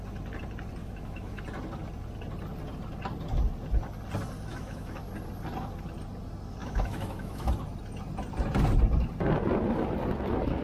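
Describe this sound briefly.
A 4x4's engine running steadily as it drives along a rough dirt track.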